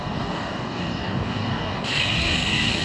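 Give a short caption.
Steady wind rush on the bike-mounted camera's microphone while riding into a headwind, with low rumble from the tyres on the path.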